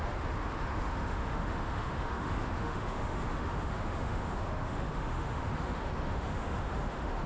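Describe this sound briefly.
Car driving at highway speed: steady road and tyre noise.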